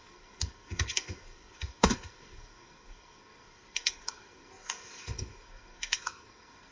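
Computer keyboard keys pressed as shortcuts: separate sharp key clicks, alone or in quick clusters of two or three, about every second, the loudest about one and a half seconds in.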